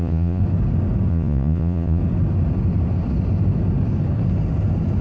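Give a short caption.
Steady low rumble of an airliner's engines and rushing air, heard inside the passenger cabin on final approach to landing.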